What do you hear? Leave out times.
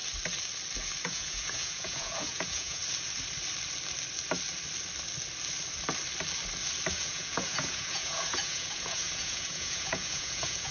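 Sliced onion sizzling in hot oil in a nonstick frying pan, starting suddenly as the onion goes in, while it is browned. A plastic spatula stirring it scrapes and clicks against the pan now and then.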